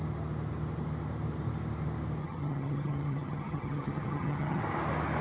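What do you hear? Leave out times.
An engine idling steadily.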